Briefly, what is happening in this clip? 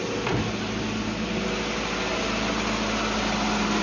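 A 2008 Nissan Altima's 2.5-litre four-cylinder engine idling steadily, with its newly fitted serpentine belt driving the alternator, which is charging normally.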